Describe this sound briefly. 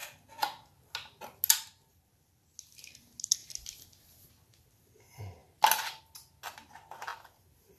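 Scattered clicks and clinks of a locking pliers (Vise-Grip) and a metal forming strip being handled and adjusted.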